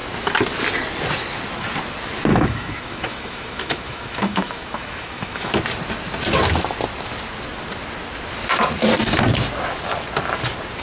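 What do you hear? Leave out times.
Irregular knocks and bumps from handling the camera and moving about the boat's deck, over a low steady hiss.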